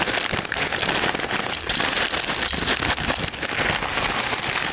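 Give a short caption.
A plastic cereal packet being crinkled and handled right at the microphone.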